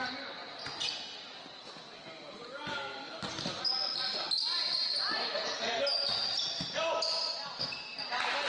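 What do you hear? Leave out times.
Basketball bouncing on a hardwood gym floor during play.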